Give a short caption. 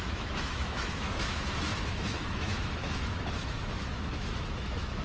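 Freight train cars rolling past close by: a steady low rumble of steel wheels on rail.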